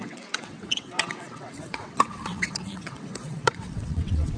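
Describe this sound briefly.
Pickleball rally: sharp pops of paddles striking the hollow plastic ball, repeated at irregular intervals, with players' voices alongside.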